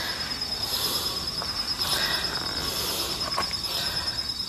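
An insect trilling steadily at a high pitch in a fast, even pulse, with a single sharp click about three and a half seconds in.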